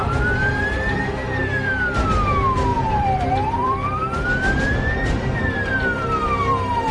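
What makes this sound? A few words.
siren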